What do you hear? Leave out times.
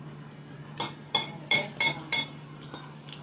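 Metal spoon clinking and scraping against a bowl.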